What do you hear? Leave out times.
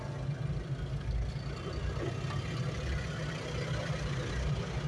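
A vehicle engine idling steadily, a low rumble.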